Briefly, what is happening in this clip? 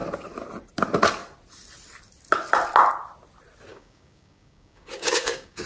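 Hands working slime and handling small plastic slime pots.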